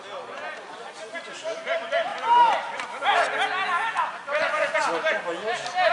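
Several men shouting and calling out, the words indistinct, growing louder about one and a half seconds in.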